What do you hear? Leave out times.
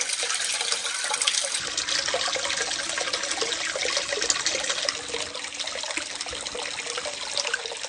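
Hot spring water pouring from a wooden spout into an open-air wooden bath.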